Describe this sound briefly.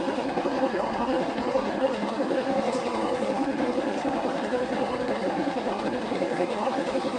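8mm cine film projector running: a steady mechanical whir with a constant hum, unchanging throughout.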